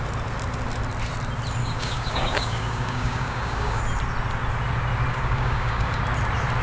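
Breath being blown again and again into a smoldering bundle of ashed cattail down tinder to coax the ember into flame: uneven rough puffs. A few quick bird chirps about two seconds in.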